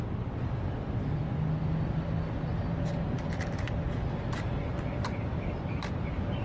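Cigarette lighter struck several times: sharp, irregularly spaced clicks from about three seconds in. Underneath is a steady wash of street traffic noise.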